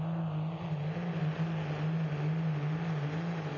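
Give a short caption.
Dodge Ram pickup's Cummins diesel at full throttle under heavy load, dragging a pulling sled.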